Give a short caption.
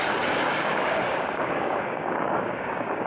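Airbus A330-900neo's Rolls-Royce Trent 7000 jet engines at takeoff thrust as the airliner passes close and climbs away.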